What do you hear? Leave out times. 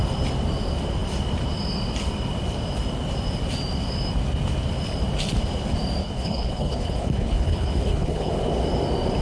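Insects calling steadily: a constant high buzz with a repeated short chirp above it, over a low rumble and a few soft knocks.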